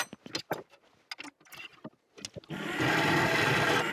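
Steel rods clink and knock as they are set into the vise of a metal-cutting band saw. About two and a half seconds in, the band saw runs steadily for over a second, cutting 6 mm round steel bar, then stops, and more clinks follow near the end.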